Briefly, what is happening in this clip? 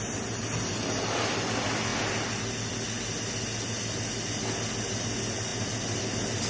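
The Carbo 500 carbonator's bottle filler is filling an upside-down plastic bottle with carbonated water. There is a steady hiss of liquid and gas over a low machine hum.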